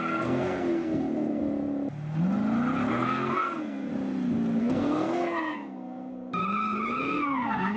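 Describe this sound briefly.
Chevrolet Corvette C7's V8 revving up and down again and again while the rear tyres squeal and spin on asphalt in burnouts and donuts.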